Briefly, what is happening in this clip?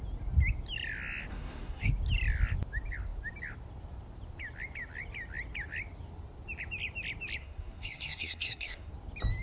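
Small songbirds singing: short trills of rapid chirps repeated phrase after phrase, with a few higher sweeping calls, over a steady low rumble.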